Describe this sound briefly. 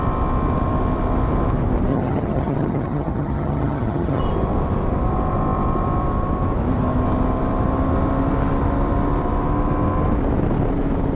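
Motorcycle engine running at road speed under heavy wind rush on the rider's microphone.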